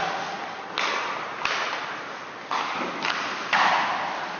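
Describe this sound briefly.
Ice hockey practice on an indoor rink: skates scraping and carving on the ice, with repeated sharp knocks and thuds of pucks and sticks against the ice, boards and glass.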